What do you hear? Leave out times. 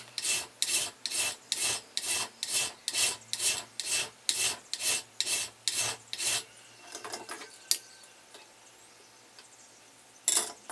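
Flat hand file rasping back and forth across a hacksaw-cut piece of metal angle held in a bench vise, shaping the rough saw-cut edge.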